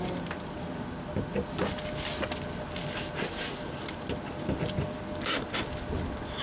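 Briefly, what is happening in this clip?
Plastic engine undertray (sump shield) being handled and pushed up into its clips under a car.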